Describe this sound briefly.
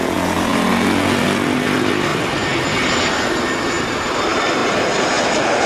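Jet noise from an Airbus A320's CFM56 turbofan engines as the airliner passes low on short final and flares just above the runway.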